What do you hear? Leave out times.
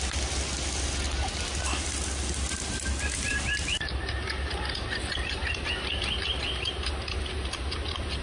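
Fish grilling over wood embers, with a steady run of small crackles and ticks over a low hum.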